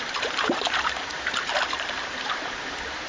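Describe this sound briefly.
Steady rush of a stream flowing over rocks.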